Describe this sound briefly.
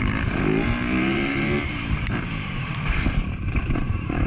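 2024 Yamaha YZ250F's 250 cc single-cylinder four-stroke engine under hard riding, revving up and easing off again and again, its pitch climbing with each burst of throttle.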